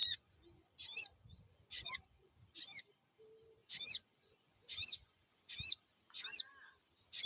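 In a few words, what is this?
sunbird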